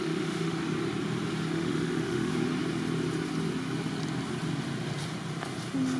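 Steady hum of a running engine, level throughout, with a short tone that drops at its end near the close.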